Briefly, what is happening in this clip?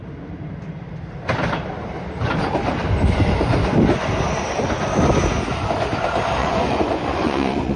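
Seibu 30000 series electric train departing and passing close by.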